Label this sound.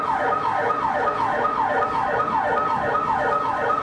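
siren sound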